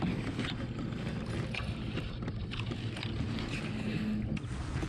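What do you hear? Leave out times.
Fishing kayak moving over calm water.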